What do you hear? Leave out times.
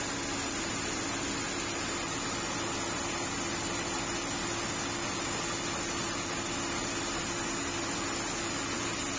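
A combine harvester fitted with a Berdyansk (John Greaves) corn header runs steadily on the header's first start-up. The sound is an unchanging mechanical hum with a high whine above it.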